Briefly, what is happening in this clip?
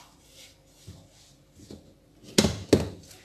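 A hand rubbing and squeezing a crumbly mixture of desiccated coconut and condensed milk in a ceramic plate: soft, repeated rubbing strokes.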